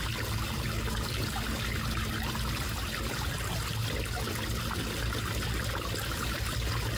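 Steady trickle of running water from a garden pond, with many small splashing ticks and a low steady hum underneath.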